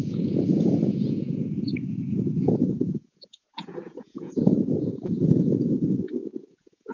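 Wind buffeting an outdoor phone microphone: two long gusts of low rumble, the second starting about three and a half seconds in after a short lull.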